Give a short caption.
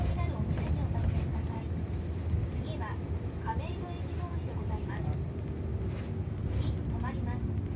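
A city bus engine and road noise heard from inside the moving bus, a steady low drone.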